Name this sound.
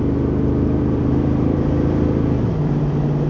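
car engine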